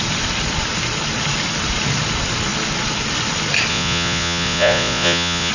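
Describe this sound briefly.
Mutton pieces sizzling as they fry in oil in a cooking pot, a steady hiss.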